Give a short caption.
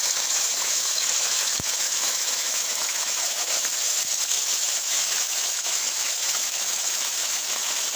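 Whole mojarra fish slid into hot oil, setting off a sizzle that starts suddenly and carries on loud and steady as they deep-fry.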